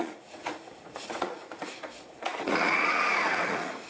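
A few light clicks and knocks, then a food processor runs in one short pulse of about a second and a half, chopping pineapple pieces in their juice. The motor stops just before the end.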